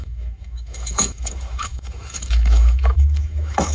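Cloth drawstring pouches holding metal drinking straws being pulled from plastic storage bins: fabric rustling, with sharp clinks and taps, the loudest about a second in and near the end.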